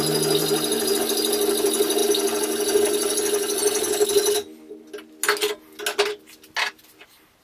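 Hand hacksaw cutting through a steel bar held in a bench vise, with quick back-and-forth strokes. The sawing stops suddenly about four and a half seconds in, leaving a few short knocks.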